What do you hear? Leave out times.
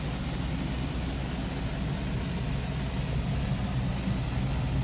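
John Deere 4400 combine running steadily at working speed, heard from the cab, with its unloading auger out over a trailer emptying the soybean tank: a constant drone with a low hum under a steady rushing noise.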